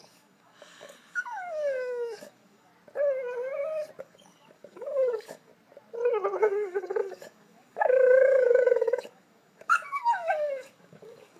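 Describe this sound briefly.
Golden retriever whining in about a dozen drawn-out vocal bouts, several sliding down in pitch, wanting its ball.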